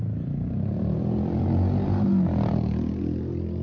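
A motor vehicle passing close by on the street, its engine and road noise swelling to a peak about halfway through and then fading.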